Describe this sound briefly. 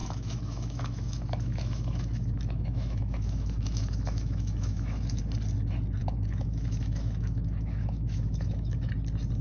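An eight-week-old Rottweiler puppy eating dry kibble from a stainless steel bowl.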